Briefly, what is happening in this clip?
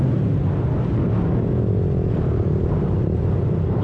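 Several vehicle engines running in a slow convoy, their pitch rising and falling as they rev and pass.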